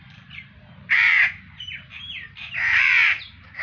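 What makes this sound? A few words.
crow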